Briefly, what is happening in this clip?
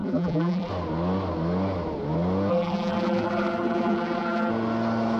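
Gas-powered leaf blower running, its throttle repeatedly eased off and opened again so the pitch wavers up and down.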